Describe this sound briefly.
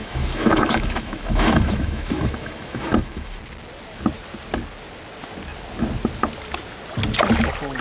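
Irregular knocks, clicks and short splashy bursts of a bass being landed by hand beside a plastic kayak: gear bumping the hull and water splashing.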